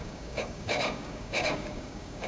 Parazit sounds from steam tubes, Bubeneč
This sound Ive recorded in a machine-hall, further from the steam engine. There was a steam escaping from tubes...